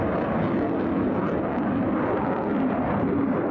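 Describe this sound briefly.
A single-engine F-16 fighter jet flying a display routine overhead, its engine noise loud and unbroken. The pitch of the jet's note slides down and up as the aircraft passes and turns.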